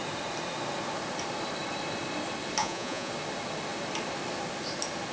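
Sparse, sharp metallic clicks of a lock pick and tension tool working inside the keyway of a Dom IX 6KG lock cylinder, about five in all, the loudest near the end, over a faint steady hiss.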